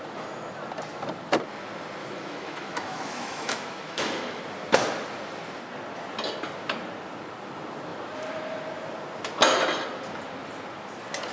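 Motorcycle assembly-line factory noise: a steady background hum with scattered clicks and knocks of parts and tools, a sharp knock about four and a half seconds in and a louder clatter near the end.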